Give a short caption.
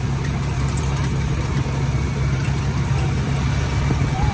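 The engine of a chingchi motorcycle rickshaw running steadily, heard from the passenger seat.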